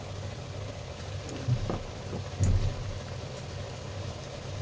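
Besan pakora batter frying in hot oil in a kadai: a steady sizzling and bubbling, with two dull low thumps about one and a half and two and a half seconds in.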